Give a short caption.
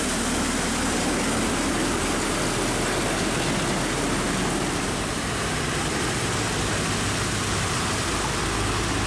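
Heavy rain falling steadily.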